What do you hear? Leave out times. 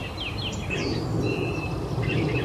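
Many small songbirds chirping and twittering together over a steady outdoor background hiss.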